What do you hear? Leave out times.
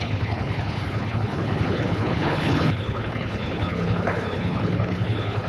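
Yamaha motorcycle engine idling steadily during a diagnostic check, reading as running normally.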